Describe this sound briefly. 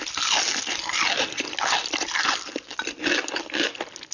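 Close-miked crunching and chewing of crispy breaded fried chicken.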